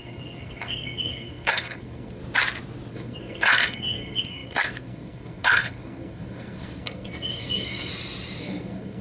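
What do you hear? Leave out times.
A wooden match, coated in nail polish and soaked in water, struck again and again against a matchbox's striker strip.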